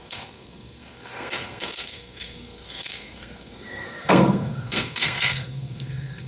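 Metal clinks and rattles of washing-machine suspension rods being handled: about eight sharp metallic taps in quick clusters, the rods and their springs knocking together.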